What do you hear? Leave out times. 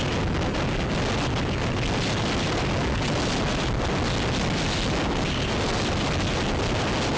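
Steady rush of wind buffeting the microphone of a moving motorbike, with road and traffic noise under it.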